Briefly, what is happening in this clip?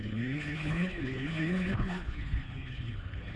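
Husqvarna 125 motocross bike being ridden hard over a dirt track, its engine revving up and dropping back again and again as the rider accelerates, shifts and slows. Clatter from the bike over the rough ground runs through it.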